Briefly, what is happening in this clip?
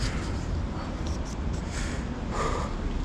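Steady rumble of wind on the microphone over the rush of the flowing river.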